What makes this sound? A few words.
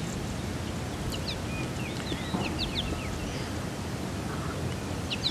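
bird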